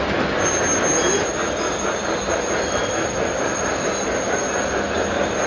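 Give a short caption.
G-scale model trains running on brass track: a steady rolling rumble and rattle of wheels on rail.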